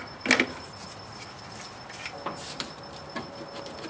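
Hard plastic clicks and scrapes as a fuel pump relay is worked out of its socket in a car's engine-compartment relay box: two sharp clicks in the first half second, then fainter ticks and rustles.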